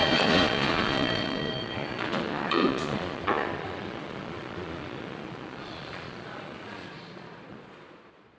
monheim, sankt josef krankenhaus, aufzug
aufzugfahrt morgens
soundmap nrw: social ambiences/ listen to the people - in & outdoor nearfield recordings